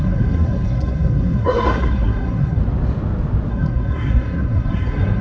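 Steady city traffic rumble, with one short vehicle horn toot about one and a half seconds in: a single steady tone lasting under a second.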